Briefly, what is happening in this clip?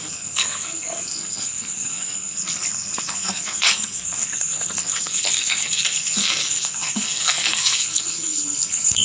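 Crickets chirping, a continuous high trill.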